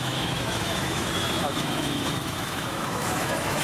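Busy outdoor market din: background voices talking over a steady low rumble of motor traffic.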